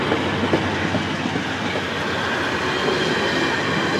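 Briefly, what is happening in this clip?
VIA Rail P42DC-hauled passenger train passing. The locomotive's diesel engine is heard first, with regular wheel clicks.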